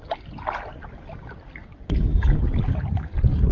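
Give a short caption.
Dip net swishing and splashing lightly in shallow water.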